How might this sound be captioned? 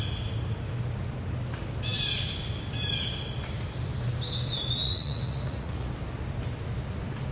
Lazy Summer 48hz drowsy plane woods Blue Jays MKH8020 lkmbor JULY 18 2022
A drowsy, warm lazy hot day in mid-summer in the forest of the Midwestern USA. As is the case around mid-July, the birds are not singing as much. Perhaps they are just exhausted from raising a family and wilting from the heat. The insect chorus ebbs and flows, like the ocean waves creeping up on the beach, and retreating back. Except, unlike the ocean which never stops moving, the insects will eventually stop singing and hibernate for the winter.
I have always loved the sound of propeller-driven planes and their slow, molasses-like sound. That sound has always induced a melancholy touch to the recordings. To me, this drowsing plane symbolizes change -- even though the birds and plants are still in full growth, the end is near...in about four more weeks schools will resume, the emphasis for many will turn inward. Leaving the woods to deal with the transition. The droning plane, like ocean waves, symbolize change...in several months there woods will be drastically changed.
Droning, field-recording, Forest, Nostalgic, Summer